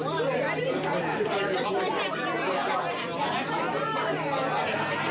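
Several people talking at once in a busy room: overlapping conversation and chatter.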